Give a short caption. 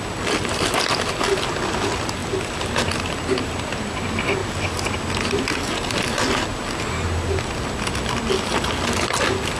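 Baby tortoises clicking and scraping their beaks and shells against a toy car as they try to bite it, in scattered taps, scratches and rustles.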